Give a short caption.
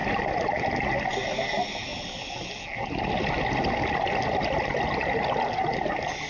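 Water noise picked up by a submerged camera.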